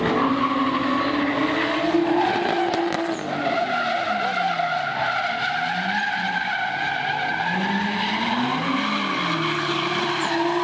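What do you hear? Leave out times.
A drift car's engine revving up and down over and over as it slides through a qualifying run, with its rear tyres skidding and screeching throughout.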